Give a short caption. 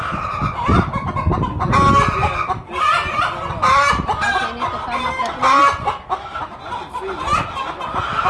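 Chickens clucking and calling over and over, many short calls one after another.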